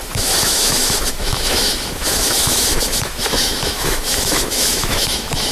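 Footsteps crunching through very cold, dry snow, about one crunch a second with small clicks between.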